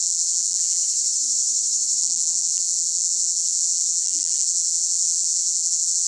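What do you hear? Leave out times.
Loud, steady, high-pitched buzzing of an insect chorus that never lets up, with a few faint knocks and small low sounds of work underneath.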